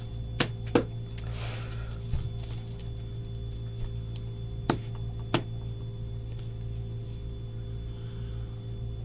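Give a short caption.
Steady electrical hum, with a tarot deck being shuffled by hand over it.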